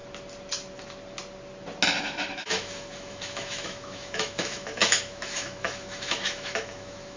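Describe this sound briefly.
Small plastic spoon stirring and scraping in a plastic tray, mixing chocolate powder and water into a paste: quick runs of clicks and scrapes.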